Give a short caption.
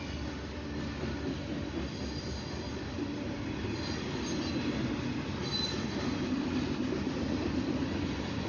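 Long mixed freight train of hopper cars and boxcars rolling past quickly: a steady loud rumble and clatter of steel wheels on the rails.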